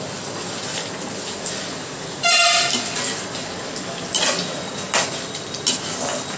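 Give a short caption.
A spoon stirring a thickening rice-rava and coconut dough in a pan, knocking against the pot a few times.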